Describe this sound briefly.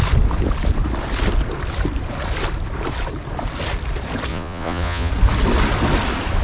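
Gulf of Mexico surf washing onto the beach, with wind rumbling on the microphone.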